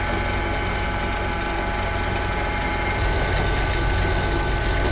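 Benchtop combination lathe-mill running a 1/4-inch end mill that cuts slots into aluminum plate: a steady motor and gear whine over the rough chatter of the cut. It gets a little louder and deeper about three seconds in.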